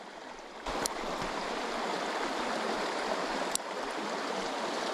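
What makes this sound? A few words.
stream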